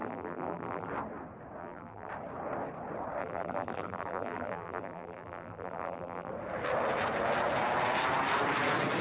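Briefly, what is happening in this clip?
Jet noise from a Saab JAS 39C Gripen's single Volvo RM12 turbofan during a display pass, a crackling roar throughout.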